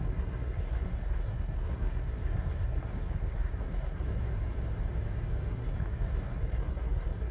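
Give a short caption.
Steady low rumble of car cabin noise, engine and road, heard from inside the car.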